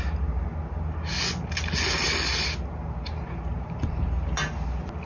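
Ramyeon noodles slurped in a few noisy bursts, the longest lasting about a second, then a utensil clicking sharply against the stainless-steel pot twice near the end as a spoonful of broth is scooped.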